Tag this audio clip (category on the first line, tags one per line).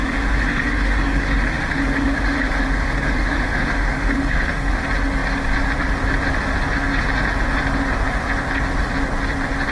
Soundscapes > Nature
sound-installation
artistic-intervention
raspberry-pi
Dendrophone
data-to-sound
nature
modified-soundscape
natural-soundscape
phenological-recording
soundscape
field-recording
alice-holt-forest
weather-data